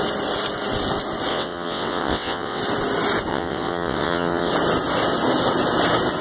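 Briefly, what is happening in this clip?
Sakurai Oliver 472 ED II four-colour sheetfed offset press running, a steady mechanical din with a hiss of air throughout.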